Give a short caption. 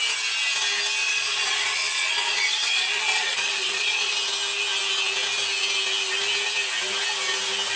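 Handheld electric angle grinder grinding the steel edge of a lathe bed, the disc rasping on the metal over a steady motor whine.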